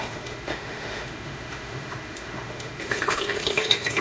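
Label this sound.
pouring water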